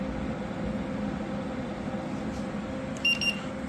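Steady hum of a PC's fans and AIO liquid-cooler pump running under load, with a short high-pitched beep from a handheld infrared thermometer a little over three seconds in.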